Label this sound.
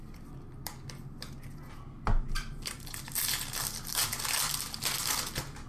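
card pack wrapper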